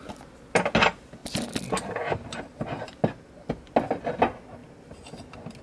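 Steel Allen keys in a plastic fold-out holder being handled, clicking and clinking against each other and the holder in an irregular string of short knocks as one key is worked out.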